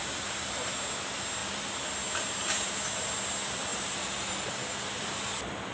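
Steady rushing background noise in a workshop, with a low hum and a thin high tone, and a light click about two and a half seconds in as parts are handled on the bench. The upper hiss falls away about five and a half seconds in.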